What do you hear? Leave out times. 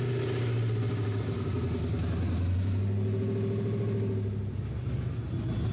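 Freshly rebuilt Corvette ZR1 LT5 V8 running just after its first start, on open headers with no catalytic converters. It runs loudly and steadily.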